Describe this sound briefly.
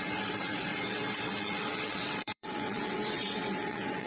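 Electric woodworking machines running with a steady motor hum, a belt sander among them, as wood strips are sanded.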